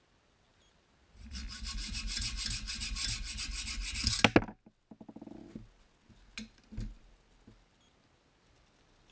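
Hacksaw sawing a corroded metal bolt on a porcelain toilet tank with fast back-and-forth strokes. The sawing starts after a quiet second and a half and stops sharply about four and a half seconds in. A few light knocks follow.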